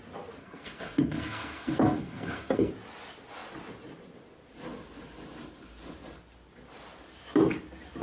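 Wooden boards being set down and shifted into a wooden clamping jig: a cluster of wood-on-wood knocks about half a second in, another near the end, and quieter scraping between.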